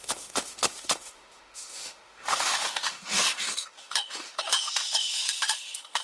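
A quick run of sharp crunches and knocks, then a longer scraping crunch and a stretch of rustling and scraping, the sounds of pitching a tent in snow.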